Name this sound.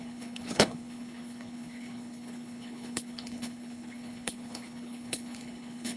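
angle grinder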